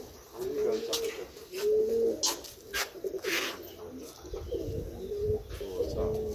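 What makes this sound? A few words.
pigeon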